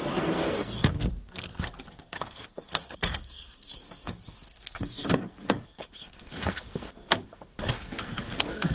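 Keys jangling and clicking in a door lock as a glass door is locked, then a car door being opened and shut: a string of sharp clicks and knocks amid rustling.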